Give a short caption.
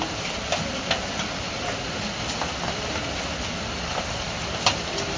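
Steady rain falling on a corrugated sheet-metal roof, with scattered sharp taps of heavier drops and drips striking the metal.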